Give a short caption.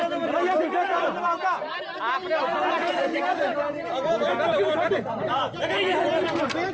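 Several men talking loudly over one another at once in a heated argument, no single voice standing clear.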